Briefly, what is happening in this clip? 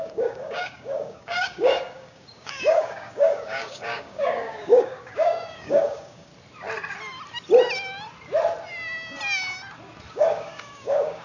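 Several cats meowing, many short calls following one another and overlapping, with a few longer bending meows.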